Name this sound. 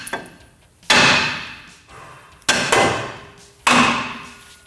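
hammer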